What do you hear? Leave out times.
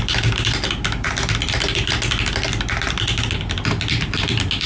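Fast, continuous typing on a polycarbonate-case TGR Alice mechanical keyboard: a dense, steady stream of key clacks.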